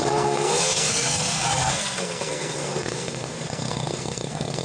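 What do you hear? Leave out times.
Backpack brush cutter's engine running at working speed, its pitch rising and falling as the spinning blade cuts through grass and weeds.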